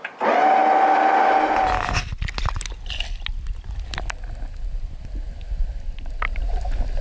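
A small electric motor whines steadily, driving the RIB's side hydrofoil down. It stops about one and a half seconds in. Then the microphone goes under the water, leaving a low muffled rumble with scattered clicks and bubbly pops.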